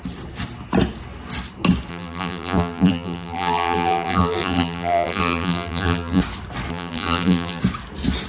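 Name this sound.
spoon and bowl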